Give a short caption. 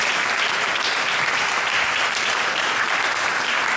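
Audience applauding steadily: dense clapping from a large crowd that holds at an even level.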